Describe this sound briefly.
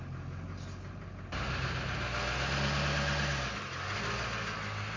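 The LB7 6.6-litre Duramax V8 turbodiesel of a 2003 Chevy Silverado 2500HD runs at low speed while the truck is pulled slowly forward, its note shifting a little.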